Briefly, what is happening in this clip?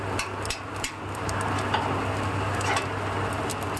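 Peanut roasting machine running with a steady low hum, peanuts rattling across its metal mesh sieve and pouring off into a basket with many scattered sharp clicks.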